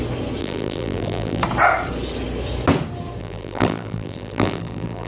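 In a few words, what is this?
dog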